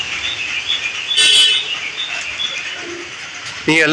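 Birds chirping faintly over outdoor background noise, with one louder, brief call about one and a half seconds in.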